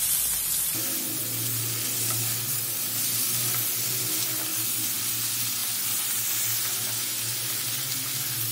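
Spinach and chopped vegetables frying in a nonstick kadhai: a soft, steady sizzle as they are stirred with a spatula. A low steady hum comes in about half a second in.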